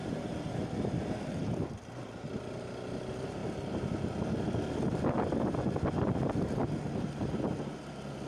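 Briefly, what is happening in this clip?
Bajaj Pulsar NS200's single-cylinder engine pulling the bike up a stony dirt track. The throttle opens and eases, with a few brief drops in engine sound.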